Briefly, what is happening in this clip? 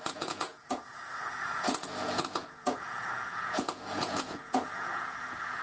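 Electric welding arc crackling and hissing steadily with irregular sharp pops while spot welds are laid on to build up a worn lathe half nut.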